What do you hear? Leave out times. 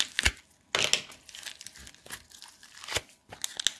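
Fingers squishing and poking slime, clay and foam-bead slime (floam): irregular crackling, crunching and sticky tearing sounds in short bursts, with brief pauses between them.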